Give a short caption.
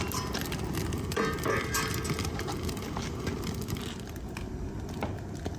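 Diced onions sizzling in a large black iron pan over a wood fire, stirred with a wooden spatula that taps and scrapes against the metal in quick irregular strokes.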